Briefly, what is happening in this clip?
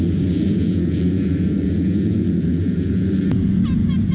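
Several motocross bike engines running together, loud.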